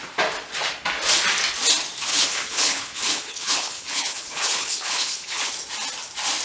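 A broom sweeping dust in quick, even strokes, about two a second.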